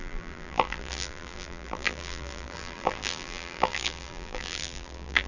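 A knife cutting a doughnut into pieces on a paper napkin laid on a wooden bench: faint, sharp taps about once a second as the blade goes through and meets the wood, with soft paper rustles between them.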